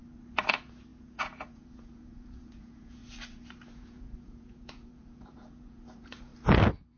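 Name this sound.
power drill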